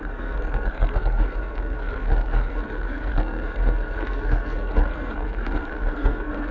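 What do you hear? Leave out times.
Wind and road noise on a bicycle-mounted camera as the bike pulls away from a stop and picks up speed.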